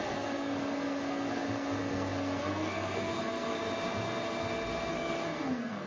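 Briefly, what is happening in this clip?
Shop vac running as a blower, pushing air through a short PVC pipe: a steady motor whine over an air rush.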